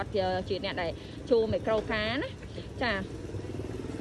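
A person's voice talking in short phrases, over a steady low drone.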